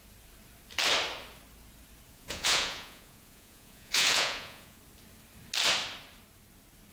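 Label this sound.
percussive hit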